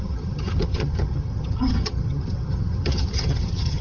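Car engine idling, a steady low rumble heard inside the cabin, with scattered clicks and rustles of someone rummaging through the car.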